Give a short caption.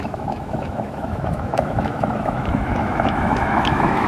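A car coming along the road.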